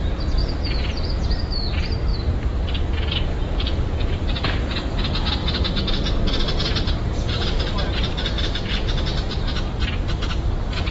Tongxiao Shrine, Tongxiao Township, Miaoli County - Japanese shrine
Japanese shrine, Birds call